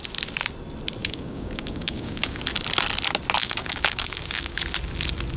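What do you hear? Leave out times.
Leafy salad greens torn by hand and dropped into a stainless steel bowl.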